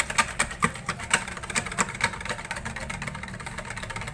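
A spoon stirring a thick mayonnaise-and-cream dressing in a bowl, with quick, irregular clicks of the spoon against the bowl.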